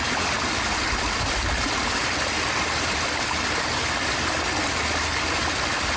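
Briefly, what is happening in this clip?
Small landscaped rock waterfall spilling into a garden pond: a steady, even rush and splash of falling water.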